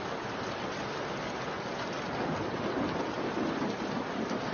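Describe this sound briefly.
Steady rain.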